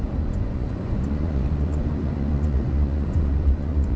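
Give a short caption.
Steady road and engine rumble heard from inside a moving car's cabin on a highway, mostly deep tyre and engine noise.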